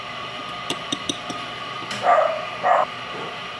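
A dog barks twice in the background over a steady hum. Just before the barks come a few light clicks, like plastic toy figures being handled.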